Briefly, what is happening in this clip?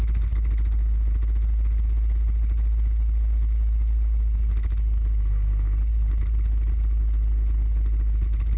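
Suzuki Burgman 650 scooter under way, its parallel-twin engine running steadily under a loud, constant low rumble.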